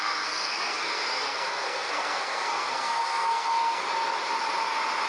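Twin jet engines of a Boeing 777 airliner running at takeoff thrust: a steady broad roar as it takes off and climbs out, with a high engine whine that glides slightly lower in the second half as the plane moves away.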